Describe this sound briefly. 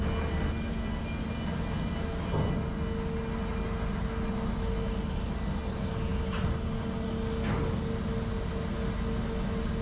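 Steady low rumble of a large ferry's engines and deck machinery heard from the open top deck.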